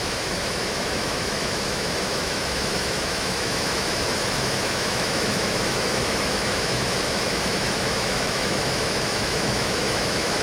Soundscapes > Nature
RAINVege Summer Rain On Balcony GILLE GRAZ ReynoldsType4 Binaural 48-24
ambisonics, binaural, rain, spatial